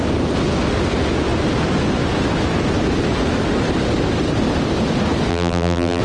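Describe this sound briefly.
Cessna 152 light aircraft heard from a wing-mounted camera: a steady, loud rush of airflow over the microphone mixed with the plane's engine noise, unbroken throughout.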